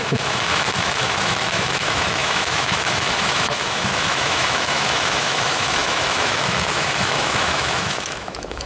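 Bacon and blueberry pancake batter sizzling in a pan on a wood stove, a steady hiss with a sharp pop about three and a half seconds in. The sizzling stops shortly before the end.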